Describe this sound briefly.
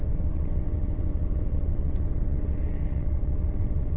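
Steady low rumble and hum of a passenger train heard from inside the carriage, with a few faint clicks and knocks.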